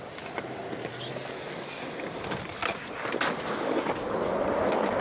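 Skateboard wheels rolling on concrete, the rolling growing louder toward the end. Near the middle come two sharp clacks of the board about half a second apart, a trick's pop and landing.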